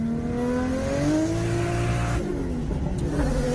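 Car engine heard from inside the cabin, revving up steadily as the car accelerates. About two seconds in it cuts abruptly to a lower, steadier engine note.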